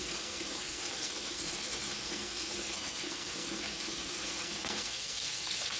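Kitchen faucet running steadily, its stream splashing over a blue crab being rinsed by hand and into a bowl of water. There is a brief knock about four and a half seconds in.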